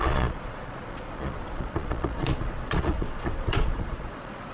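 Router table being set up with the router switched off: a series of sharp clicks and knocks with a low rumble as the router bit is set and raised up through the table plate.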